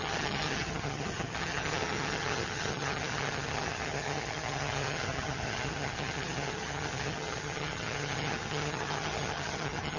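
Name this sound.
jeep engine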